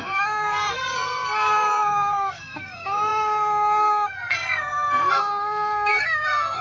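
Many cats meowing at once: long, overlapping meows that glide up and down in pitch, one call after another.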